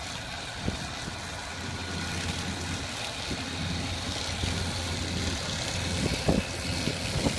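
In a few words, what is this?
tractor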